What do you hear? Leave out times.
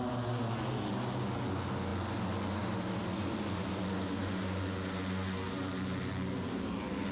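Moto3 race bikes' 250 cc single-cylinder four-stroke engines running at race speed around the circuit, heard as a loud, steady drone.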